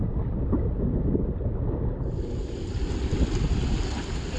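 Wind buffeting the microphone while a small sailing catamaran moves fast over choppy water, with water rushing along the hull. About two seconds in, a brighter hiss of water joins in and stays.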